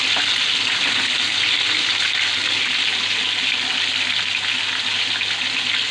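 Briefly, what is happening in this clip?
Rohu fish steaks sizzling steadily as they fry in hot oil in a pan, with a few short clicks along the way.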